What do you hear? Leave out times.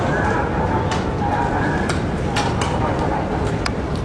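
Outdoor courtyard ambience with birds calling and faint voices, under scattered sharp clicks of a guard squad's boots and rifles on stone paving as it forms up.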